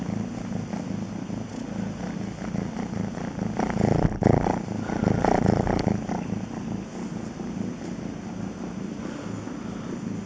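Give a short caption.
Young tabby kitten purring steadily, a continuous low pulsing rumble, while wrapped in a terry towel.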